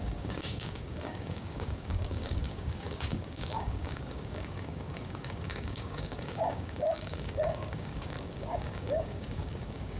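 Small wood campfire of twigs and dry grass crackling faintly, with scattered sharp pops and snaps; the loudest snap comes about half a second in.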